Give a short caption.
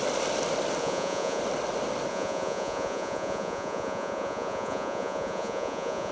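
Steady rushing noise of stormy weather, swelling and easing a few times.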